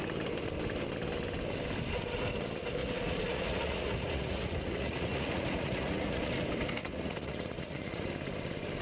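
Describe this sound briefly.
Rental go-kart engine running close to an on-board camera as the kart leaves the pit line and drives round the track, with other karts' engines mixed in; the loudness stays steady throughout.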